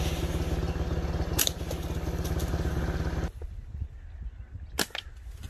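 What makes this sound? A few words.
engine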